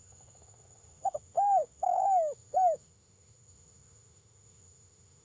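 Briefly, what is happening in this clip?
Spotted dove (tekukur) cooing.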